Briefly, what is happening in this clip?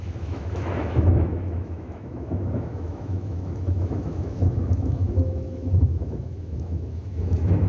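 Thunder rumbling through steady rain.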